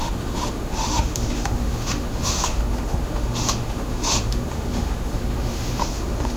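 A cocker spaniel biting and chewing a piece of raw apple, with crisp irregular crunches. They come thickest a few seconds in and grow sparser near the end.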